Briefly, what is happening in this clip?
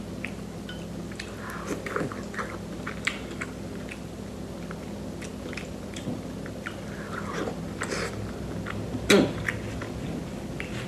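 Close-up sounds of a person eating: soft wet chewing and small mouth clicks, starting with a bite into a peeled boiled egg.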